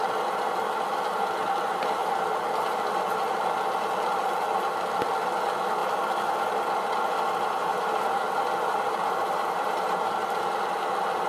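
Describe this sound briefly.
A steady machine drone, like a motor or fan running, unchanging in pitch and level.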